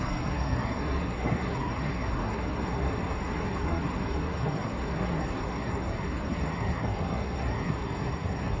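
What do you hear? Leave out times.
Steady rumbling drone of a railway station platform, with trains standing at the platforms and station machinery running, and a faint steady high tone running through it.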